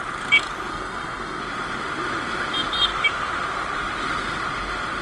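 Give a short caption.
Steady, fairly quiet running noise of a motorcycle on the move, heard from an onboard camera.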